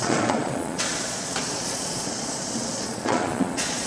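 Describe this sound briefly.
Soap stamping machine running through its cycle.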